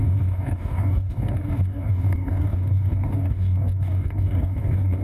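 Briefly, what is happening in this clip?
Steady, loud low rumble of vibration and wind noise picked up by a seat-post-mounted GoPro Hero 2 as the bicycle rolls along a concrete path.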